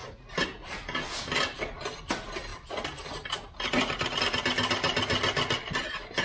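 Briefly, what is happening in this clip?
Stiff steel wire being fished through a hole in a Subaru WRX's firewall, scraping and clicking against the sheet metal in irregular bursts as it snags inside.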